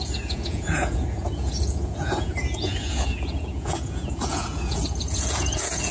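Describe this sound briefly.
Outdoor ambience: birds chirping over a low steady rumble, with a few sharp knocks and thuds.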